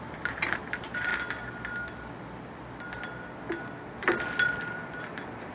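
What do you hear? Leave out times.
Small brass bell rung by a Moluccan cockatoo shaking it by its chain in its beak.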